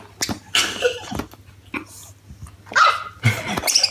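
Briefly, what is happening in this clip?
Pug barking at a budgerigar: a few short, sharp barks.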